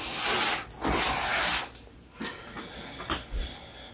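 Broom bristles sweeping across a wooden floor in two swishing strokes, followed by a few light knocks.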